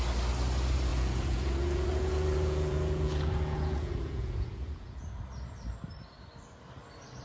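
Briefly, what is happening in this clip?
2020 Land Rover Defender driving through shallow lake water, its engine running under the rush and splash of water around the wheels.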